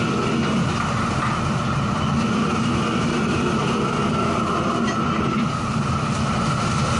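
Steady loud rushing noise of a commercial gas wok range at work, with its extractor hood running, carrying a steady high hum over a low rumble.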